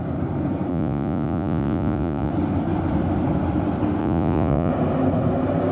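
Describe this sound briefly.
Dirt-track race cars running at speed around an oval, several engines at once.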